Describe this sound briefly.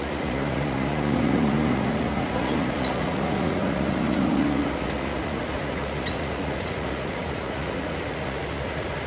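Steady rumble of idling trucks at a diesel fuel island.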